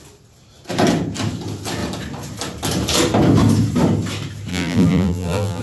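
Old rubber windshield seal being pulled and peeled off the bare steel windshield frame of a Datsun 280Z: rubbing, scraping and flapping of the rubber with small clicks, starting about half a second in and loudest around the middle.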